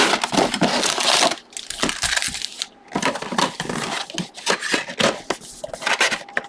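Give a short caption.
Plastic shrink-wrap and foil trading-card pack wrappers crinkling and tearing as a box of football cards is unwrapped and its packs handled and opened, in about six bursts with short pauses between.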